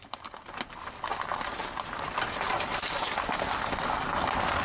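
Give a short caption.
Plastic wheels and drum of a toy road roller grinding and crunching over coarse damp sand as it is pushed back and forth by hand, with scattered small clicks.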